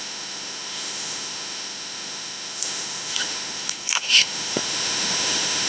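A quick cluster of sharp clicks about four seconds in, over a quiet steady outdoor hiss, with a few faint high chirps earlier.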